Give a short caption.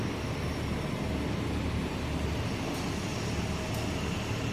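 City transit bus engine running as the bus pulls away, a steady low rumble that echoes in a concrete parking garage.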